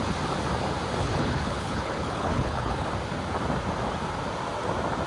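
Wind buffeting the microphone: a steady, fluctuating rumble with no distinct events.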